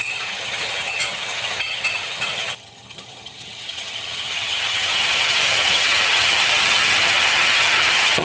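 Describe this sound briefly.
Chicken and sliced onion, later rice and vegetables, sizzling in a frying pan as they are stirred with a spatula.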